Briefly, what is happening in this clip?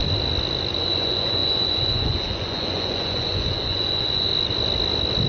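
Crickets trilling steadily at one high pitch, faint over near silence.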